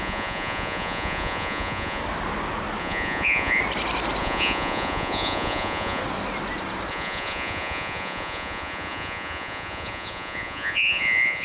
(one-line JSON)
{"title": "Pl. du Peuple, Saint-Étienne, France - St-Etienne - Loire - Bornes audio", "date": "2013-08-13 07:00:00", "description": "St-Etienne - Loire\nPlace du Peuple\nSur la place Centrale, des bornes audio sont installées pour guider les touristes ou autres dans leur déplacements dans la ville.\nVandalisées elles ne resteront que quelques mois (semaines).", "latitude": "45.44", "longitude": "4.39", "altitude": "527", "timezone": "Europe/Paris"}